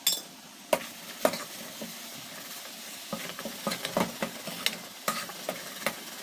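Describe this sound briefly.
Slotted steel spoon scraping and clinking against a steel pan while stirring thick, simmering raw mango murabba, with a soft sizzle of the cooking pulp underneath.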